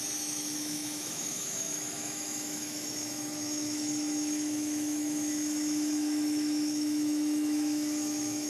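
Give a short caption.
Blue Elephant 2131 ATC CNC router's spindle running at speed while its bit routes around letters in a board: a steady high whine over a lower hum, with the noise of the cut.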